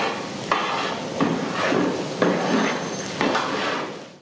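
Dried red chillies sizzling in hot oil in a large metal pan while a ladle stirs them, knocking and scraping against the pan four times. The sizzle fades away near the end.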